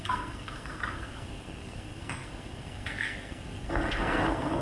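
Chopsticks stirring a wet filling of minced pork, Chinese chives and egg in a glass bowl, starting about four seconds in after a few faint ticks.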